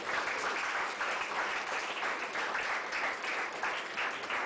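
Audience applauding, starting all at once and keeping up steadily.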